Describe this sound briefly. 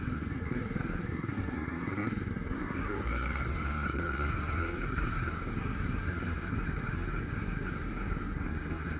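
Dirt bike engines running at high revs up a steep hill climb, a steady distant drone.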